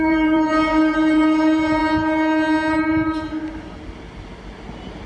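Indian Railways ICF-built EMU commuter train sounding one long, steady horn blast of about three seconds, which starts just after the beginning, over the rumble of trains running on the track. A second blast starts at the very end.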